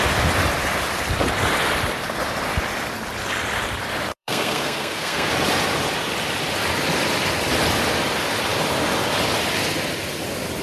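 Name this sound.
ocean waves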